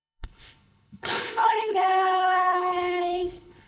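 A sharp click, then a woman's voice singing out one long held note that steps down in pitch once and holds for about two seconds before stopping.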